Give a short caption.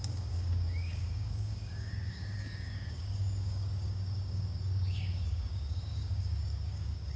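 Outdoor evening ambience: a steady high-pitched insect drone.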